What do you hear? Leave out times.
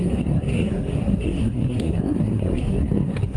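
Wind buffeting the helmet camera's microphone along with the rumble of tyres on a dirt trail as a mountain bike descends at speed.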